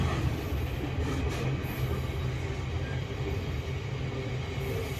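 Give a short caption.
Container freight train's wagons rolling over a steel girder bridge.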